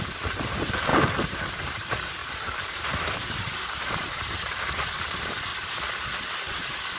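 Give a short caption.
Water jets spraying onto the fibreglass bowl of a water slide, a steady rain-like hiss.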